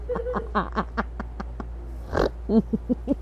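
A person's voice making quick, short pitched sounds in a steady rhythm, about five a second, with a louder breathy burst near the middle.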